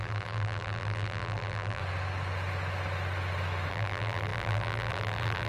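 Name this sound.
tractor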